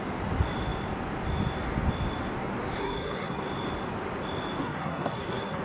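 Night insects chirping: one steady high-pitched trill with a second chirp repeating a little more than once a second over a faint outdoor hush, fading out near the end.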